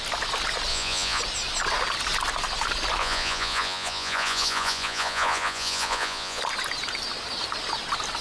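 A flock of red-billed queleas twittering continuously, mixed with water splashing and sloshing as terrapins grab at the birds from below.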